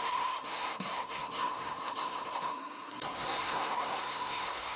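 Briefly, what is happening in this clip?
Hand-held turning tool cutting a spinning wooden vase blank on a wood lathe: a continuous rough scraping hiss of steel shaving the wood, broken by many short gaps, over the steady hum of the lathe.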